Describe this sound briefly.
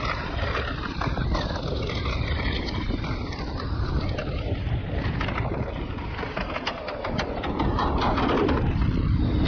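E-mountain bike ridden down a rough trail: a steady low rumble of tyres and wind noise.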